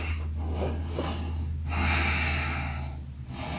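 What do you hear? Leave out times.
A person's slow, audible breathing during a yoga flow.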